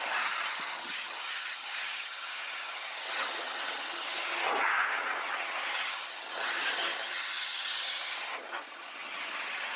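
Shelandy car and motorcycle blower dryer blowing a steady, loud rushing hiss of air from its hose nozzle onto wet car glass to blow the water off. The rush swells and eases a little, with a brief dip about eight seconds in.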